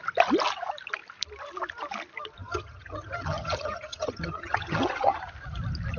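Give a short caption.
A flock of geese honking repeatedly, many short calls overlapping, the geese disturbed by the canoe paddling near them.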